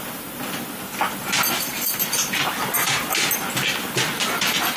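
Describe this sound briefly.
Corgi puppy playing.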